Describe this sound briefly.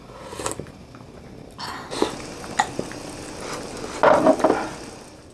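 Kitchen sounds: a pot of hot-pot broth on the burner hisses steadily with utensils clinking against it.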